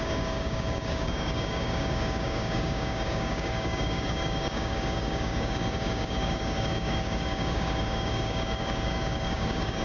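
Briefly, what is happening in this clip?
Steady helicopter cabin noise in flight: an even rushing drone of rotor and engine with a constant high whine, unchanging throughout.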